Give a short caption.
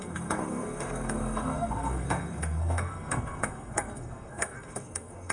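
Hammer striking the steel steering knuckle of a truck's I-beam front axle during kingpin and bearing replacement.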